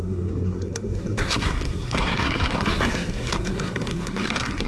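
Irregular rustling and small clicks of fishing tackle and line being handled by hand, over a steady low hum.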